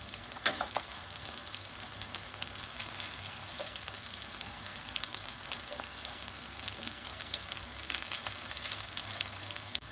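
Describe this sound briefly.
Sabudana cutlets sizzling and crackling as they shallow-fry in hot oil in a pan, while a wooden spatula turns them over.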